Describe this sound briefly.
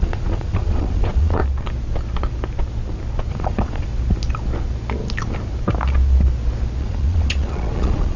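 Bites and chewing of a cookie pie: crisp crunches of the cookie crust breaking between the teeth, and softer moist chewing of the filling. The crunches come irregularly all the way through.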